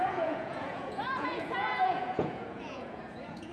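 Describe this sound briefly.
Players and spectators shouting and calling out during a basketball game, with a basketball bouncing on the hardwood court. The voices echo in a large gym.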